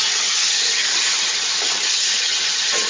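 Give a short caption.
Urad dal fritter pieces and tomato sizzling in a stainless steel pan while a wooden spatula stirs and scrapes them, with scattered scraping clicks.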